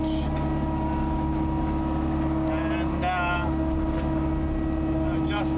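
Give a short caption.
Hydraulic excavator's diesel engine running steadily under load while it digs mud.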